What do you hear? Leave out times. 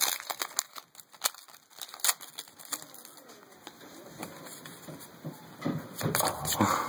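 Foil booster-pack wrappers and trading cards being handled: crinkling and rustling with many quick clicks.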